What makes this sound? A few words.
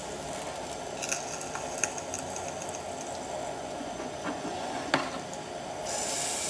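electropolishing brush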